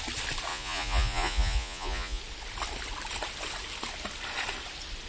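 Shallow river running over a stony bed, with scattered splashes as a dog wades through the water.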